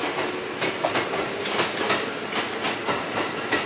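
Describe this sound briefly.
A JR EF65 electric locomotive hauling a rake of yellow Seibu electric railcars past the station. The steel wheels click over the rail joints, the clicks coming thicker and more regular as the cars roll by.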